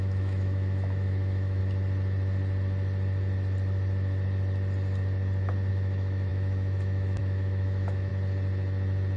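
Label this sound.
hum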